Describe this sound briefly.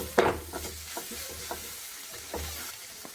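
Boiled beef liver pieces frying with onions and spices in coconut oil in a non-stick frying pan, sizzling steadily while a spatula stirs them, with frequent irregular scrapes and taps of the spatula against the pan.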